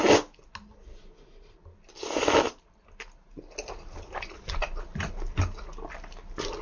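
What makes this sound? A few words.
eating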